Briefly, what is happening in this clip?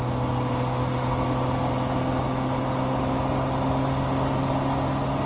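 Porsche 718 Boxster GTS 4.0's 4.0-litre flat-six running at steady cruising revs, an even engine note over road noise.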